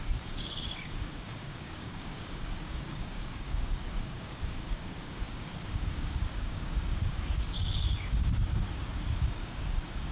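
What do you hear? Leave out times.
Insects trilling steadily at a high pitch.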